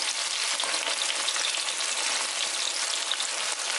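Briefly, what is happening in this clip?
Pieces of masala-marinated chicken deep-frying in well-heated oil, a steady, dense sizzle and crackle.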